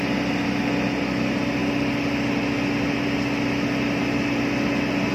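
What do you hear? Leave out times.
Volvo excavator's engine and hydraulics running an excavator-mounted vibratory hammer that drives steel sheet piles: a loud, steady mechanical hum with one strong held tone.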